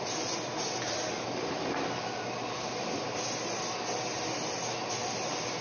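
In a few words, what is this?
spray can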